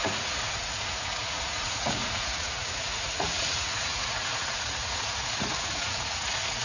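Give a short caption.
Egg noodles and lobster tails sizzling as they are stir-fried in a wok, with a steady frying hiss and a few light knocks of the utensils against the pan as the food is tossed.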